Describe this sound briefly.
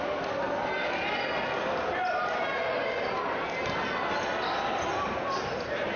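Basketball being dribbled and sneakers on a hardwood gym floor under constant crowd chatter that echoes in the large hall.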